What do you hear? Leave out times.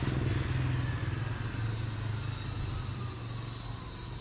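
Motor scooter approaching and passing close by.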